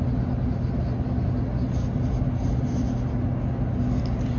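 Colored pencil, a soft-core Faber-Castell Black Edition, scratching lightly on paper in small touches, over a steady low hum.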